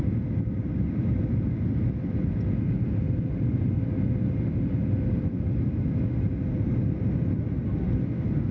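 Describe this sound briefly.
Airliner cabin noise on descent: a steady low rumble of engine and airflow heard from inside the cabin.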